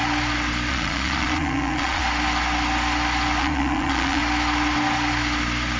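Steady machine hum with a held mid-pitched tone over a low rumble: the simulated spindle sound of CNC milling software as the tool feeds into the block.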